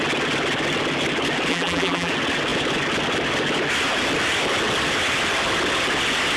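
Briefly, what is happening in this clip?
Air-cooled VW flat-four camper engine running on test outside the vehicle, a loud steady run.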